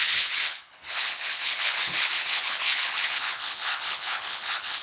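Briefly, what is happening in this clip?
Concrete floor being sanded by hand in quick, even rubbing strokes.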